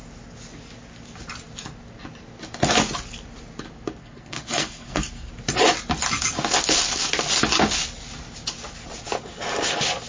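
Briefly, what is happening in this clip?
Plastic shrink wrap on a sealed trading-card box being slit with a box cutter and torn off, crinkling, with cardboard rustling as the box is opened.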